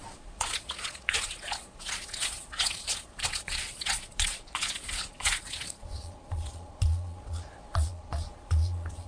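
Spatula tossing shredded raw cabbage coated in a creamy dressing in a glass baking dish: a quick run of crisp, wet rustling strokes. In the second half the strokes grow sparser and softer, with several low thumps, as the cabbage is pressed down and the surface spread even.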